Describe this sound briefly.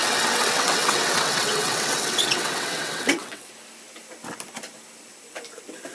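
OO-gauge model train running past on sectional track: the electric motor whines with a wavering pitch over the rumble of wheels on the rails.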